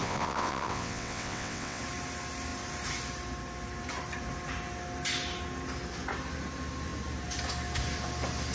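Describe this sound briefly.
Industrial machine running through repeating cycles.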